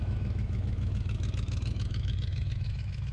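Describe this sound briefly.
Vehicle engine running close by with a deep, steady rumble.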